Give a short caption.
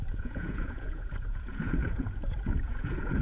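Muffled underwater ambience.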